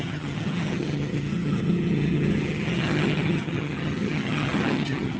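Engine of a passing motor vehicle, most likely a motorbike, running with a low hum that swells about two seconds in, with a couple of light clicks near the end.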